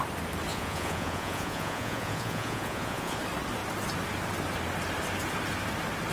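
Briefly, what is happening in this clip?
Steady rain falling on a surface, an even hiss with scattered drop sounds.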